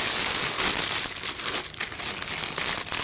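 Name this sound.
plastic bag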